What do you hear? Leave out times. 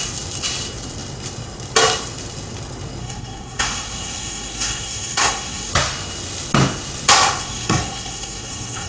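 Kimchi fried rice being scraped and knocked out of a nonstick frying pan onto a plate: repeated scraping of a utensil against the pan, with sharp knocks of the pan.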